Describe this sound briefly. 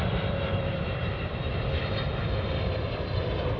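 Boeing 777-300ER's twin GE90-115B turbofans on landing approach, a loud steady jet noise.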